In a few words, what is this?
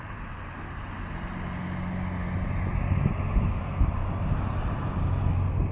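bus engine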